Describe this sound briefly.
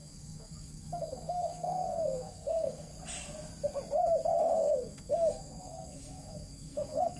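Pigeons cooing over and over, in short bursts of low, wavering notes with brief pauses between them.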